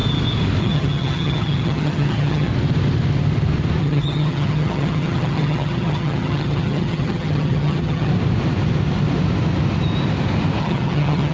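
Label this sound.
traffic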